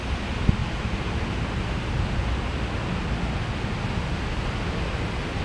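Wind buffeting the microphone: a steady rushing noise with gusty low rumble and a couple of low thumps near the start.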